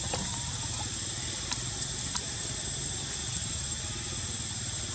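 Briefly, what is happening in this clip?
A steady low engine hum that holds the same pitch and level throughout.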